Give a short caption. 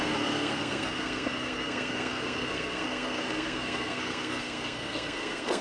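Honda SH150i scooter's single-cylinder engine running at low speed as the scooter rolls along a gravel lane. Its steady hum fades as it slows.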